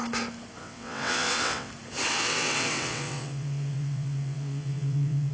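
A man's two heavy breaths as he pauses, too moved to go on speaking. A low steady tone sets in about halfway through and is held.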